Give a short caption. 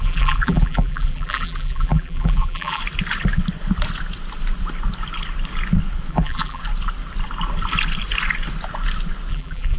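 Kayak paddles dipping and dripping on calm water, with scattered light knocks of paddles and gear against an inflatable kayak's hull.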